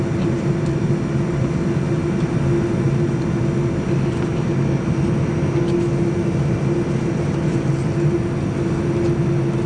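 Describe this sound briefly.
Boeing 787-9 cabin noise while taxiing, heard from a window seat over the wing: a steady engine and air-system hum.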